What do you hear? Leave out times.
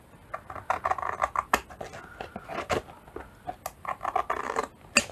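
Scissors trimming the edge of a paper-covered journal cover: a run of irregular snips and paper rustling as the blades work along the glued edge.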